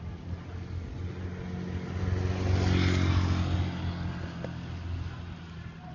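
A motor vehicle passing by, growing louder to a peak about three seconds in and then fading away, over a steady low hum.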